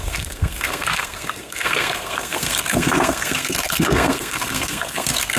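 Raw chicken pieces in an oily lemon marinade being mixed by gloved hands in a large metal pot: irregular wet squelching and slapping as the meat is turned over.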